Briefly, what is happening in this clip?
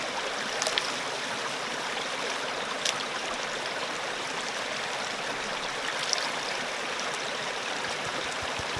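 Small creek flowing with a faint, steady rush of water, and a few sharp clicks of gravel in a plastic gold pan being washed in the stream.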